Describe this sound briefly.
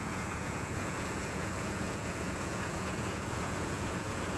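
Tractor-driven maize thresher running steadily: a constant loud mechanical din from the tractor engine and the spinning threshing drum, with a faint whine that wavers a little in pitch.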